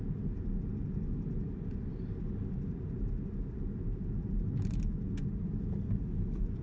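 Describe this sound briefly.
Steady low rumble of a car's engine and tyres heard inside the cabin while driving, with a few short knocks or rattles scattered through it.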